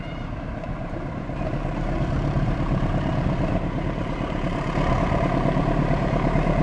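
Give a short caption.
Diesel-electric locomotive engine running with a steady low drone.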